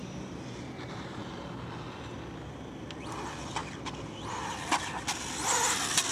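SkyRC Super Rider SR4 RC motorcycle's brushless electric motor whining, its pitch rising and falling as it revs. It starts faint and gets loud over the last couple of seconds. From about three and a half seconds in there are several sharp ticks or knocks.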